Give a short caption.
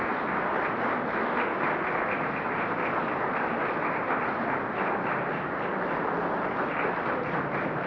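A large audience applauding: many hands clapping together, starting suddenly and going on steadily without a break.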